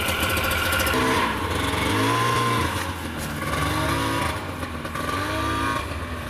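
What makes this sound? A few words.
snowmobile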